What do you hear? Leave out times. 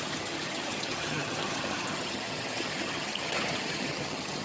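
Ice pellets and rain falling on pavement and grass: a steady hiss broken by a few sharp ticks.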